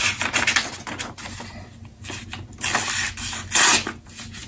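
A sheet of paper being sliced with a freshly sharpened axe edge to test its sharpness: faint papery cutting and rustling, with one louder, brief slicing swish near the end.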